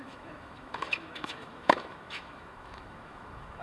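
Tennis racquet striking a ball on a return of serve: one sharp pop about two seconds in, with a few fainter knocks about a second in and a brief squeak near the end.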